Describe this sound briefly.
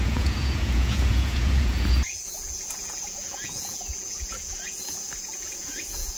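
Insects chirping in a steady high trill.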